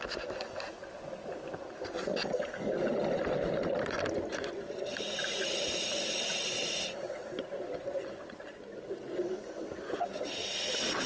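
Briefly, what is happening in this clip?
Scuba regulator breathing underwater.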